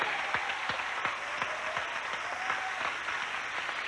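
Studio audience applauding, a steady spread of clapping that holds at an even level throughout.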